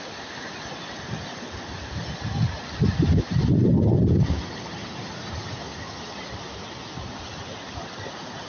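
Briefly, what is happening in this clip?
Flash-flood water rushing steadily in a continuous roar. Gusts of wind buffet the microphone in low bursts.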